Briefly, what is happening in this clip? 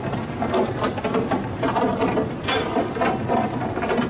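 A padlock being picked with small metal tools: irregular metallic clicking and rattling.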